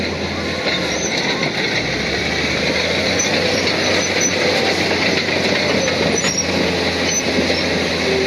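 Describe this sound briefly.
Komatsu crawler bulldozer working: a steady diesel engine note under the squeal and clank of its steel tracks.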